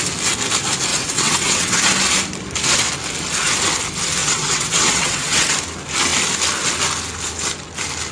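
Clear plastic bag crinkling and rustling as it is squeezed by hand around soft meatball paste, with a few brief pauses.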